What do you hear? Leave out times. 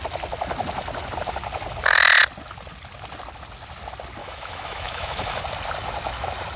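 Small dark waterbirds flapping and pattering across the water surface as they take off from the bank, a rapid fluttering patter that comes in two spells.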